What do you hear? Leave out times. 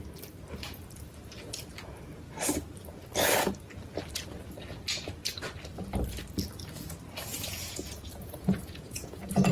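Mukbang-style eating of black bean ramen: noodles slurped in several short hissy bursts between chewing and crunchy bites, with many small clicks.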